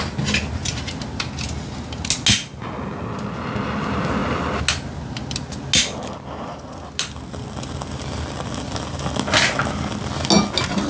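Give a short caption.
Metal clinks and knocks as a tabletop grill pot and its burner are handled.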